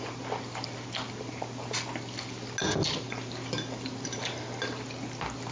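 Metal forks clinking against ceramic bowls, with noodles being slurped and chewed, heard as scattered soft clicks and one louder knock about halfway through.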